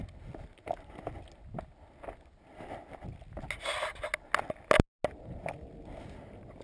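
Hiking footsteps crunching and scraping on a loose, rocky limestone trail, irregular and uneven. About three to four seconds in there is a louder stretch of scraping and sharp clicks. The sound then drops out completely for a moment before the steps resume.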